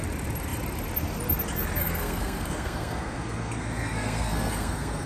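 City street traffic: cars driving past with a steady low rumble.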